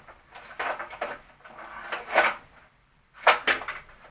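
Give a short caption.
Several short rustles and knocks from an artificial flower arrangement being handled and moved.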